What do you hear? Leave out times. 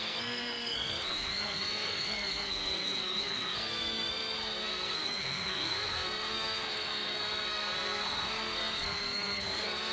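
X550 quadcopter's electric motors and propellers buzzing in flight. Several pitches drift up and down and cross each other as the motor speeds change, over a steady high whine.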